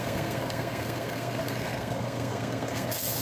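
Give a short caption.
Chicken, white beans and butter sizzling in a metal pot on the stove.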